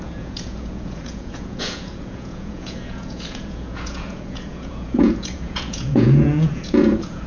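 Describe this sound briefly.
Close-up mouth sounds of eating cow's-foot mocotó with farofa by hand: wet chewing, sucking and gnawing at the gelatinous bone, with scattered lip smacks and clicks.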